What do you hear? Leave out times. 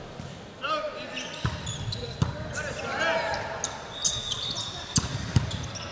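Volleyball being struck and landing several times with sharp slaps, amid players' shouted calls echoing in a large gymnasium.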